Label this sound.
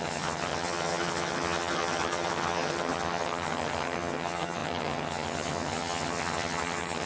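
rushing noise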